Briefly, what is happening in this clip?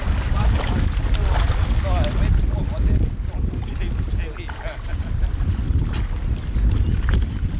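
Strong wind buffeting the microphone, a steady low rumble.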